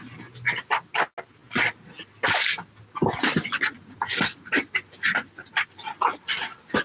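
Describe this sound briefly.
Paper rustling.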